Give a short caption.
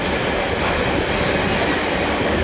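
Container freight train wagons rolling steadily past on the rails, a continuous loud run of wheel and wagon noise with a thin high ringing tone riding on it.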